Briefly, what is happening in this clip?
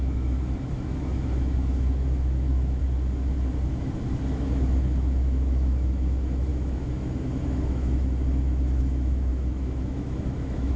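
Boeing 757-300 cabin noise while climbing after takeoff.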